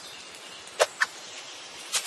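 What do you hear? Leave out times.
Foley of a mouse nibbling and scrabbling at a mushroom cap.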